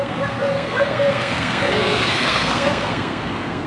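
Rushing wind and road noise from a moving car, swelling about halfway through, with a faint on-and-off tone during the first three seconds.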